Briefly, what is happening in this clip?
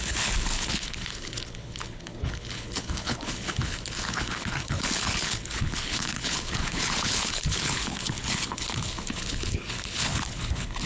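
Plastic bubble wrap and a paper padded mailer crinkling and crackling as hands pull a wrapped box out of the envelope, a steady run of irregular crinkles and small clicks.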